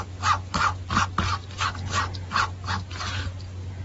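Wooden craft stick stirring Cloud Whip mixed media paste with blue colouring on a craft sheet: faint, quick strokes at about four a second, thinning out near the end.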